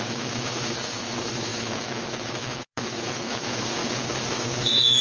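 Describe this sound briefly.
Flowing river water together with the steady rumble of a passing electric train.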